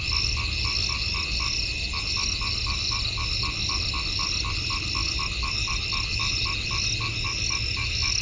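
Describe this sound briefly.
A night chorus of frogs calling in quick, evenly repeated pulses, over a steady high-pitched trilling.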